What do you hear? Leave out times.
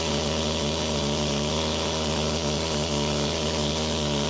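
Pneumatic needle scaler running against a rusty Jeep TJ steel frame rail, chipping scale and rust off the metal with a steady, loud buzz.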